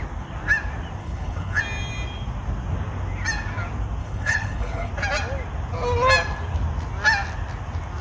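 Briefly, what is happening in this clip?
Canada geese with their goslings calling as they swim.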